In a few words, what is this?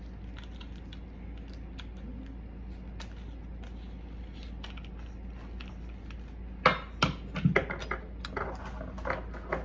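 faucet fittings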